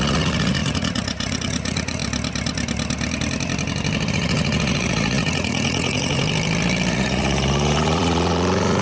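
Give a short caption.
Engine of a Volkswagen Beetle hot rod running with a fast, rough firing beat as the car pulls away and drives off.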